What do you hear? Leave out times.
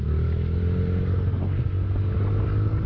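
Off-road motorcycle engine running while riding a dirt trail, its note rising and falling with the throttle. A few short knocks come from the bike over bumps.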